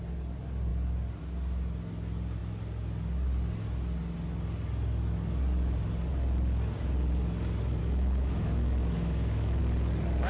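Twin LS V8 inboard engines running at wide-open throttle, a loud steady drone, with the rush of water and wind from the hull at speed.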